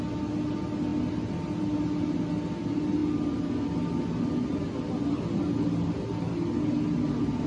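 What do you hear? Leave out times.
Gondola cable car station machinery running: the bull wheel and cabin conveyor give a steady mechanical hum with a few held tones.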